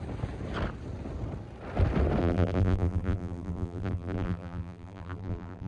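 Wind buffeting the microphone on a moving motorcycle, over the motorcycle's running engine and road noise. The rumble swells strongest about two seconds in.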